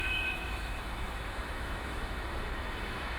Ludwigstraße, Munich 德國 - Police car
Police car, Traffic Sound